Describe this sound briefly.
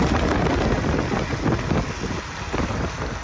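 Wind buffeting the microphone over the road noise of a ride along a wet highway, the loudness rising and falling; motorcycles pass close by.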